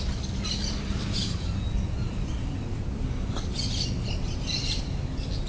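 Birds chirping in short high clusters several times, over a steady low background noise.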